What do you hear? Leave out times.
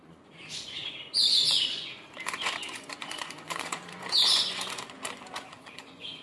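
Thin plastic bag crinkling and rustling in the hands as it is opened, in irregular crackles with two louder bursts.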